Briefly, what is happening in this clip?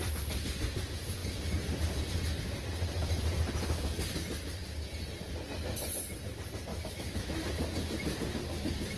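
Freight train of covered hopper cars passing at close range: a steady, loud rumble of rolling steel wheels with irregular clickety-clack over the rail joints.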